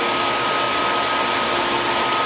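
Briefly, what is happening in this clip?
Countertop blender on its puree setting, blending canned tomatoes with onion, garlic and basil into a sauce.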